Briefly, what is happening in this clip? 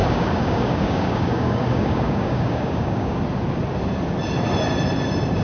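EMD NW2 switcher's V12 diesel engine running as the locomotive approaches.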